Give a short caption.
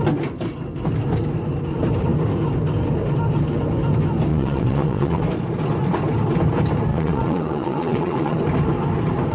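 Miniature fairground ride train running along its track.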